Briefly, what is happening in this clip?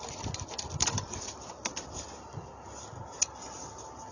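Steel tape measure blade being worked in the gap between a car door and its frame: an irregular run of small clicks and taps, with a few duller knocks.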